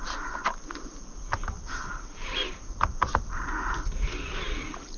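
Baitcasting reel being cranked in short spurts, with scattered sharp clicks between them.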